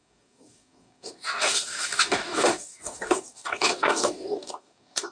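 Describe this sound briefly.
Hands handling a plastic disc case and a paper episode-guide booklet.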